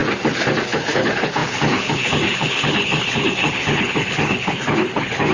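Old Ruston diesel engine running steadily with an even, rapid beat and a hiss over it.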